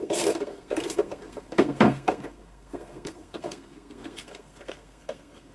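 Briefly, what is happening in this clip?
Screwdriver turning a screw out of a Dyson vacuum cleaner's plastic housing.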